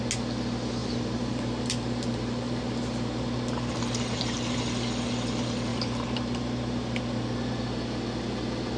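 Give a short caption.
Steady whir and low electrical hum of indoor grow-tent equipment such as ventilation fans.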